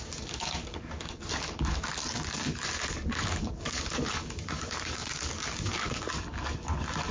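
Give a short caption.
Clear plastic sleeve around a diamond painting canvas crinkling as hands smooth it flat and handle it.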